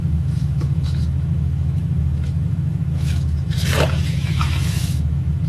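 Pattern paper and a plastic ruler being handled on a table: a few faint pencil scratches about half a second in, then a longer paper rustle around three and a half seconds in as the sheet is shifted and the ruler set aside, over a steady low hum.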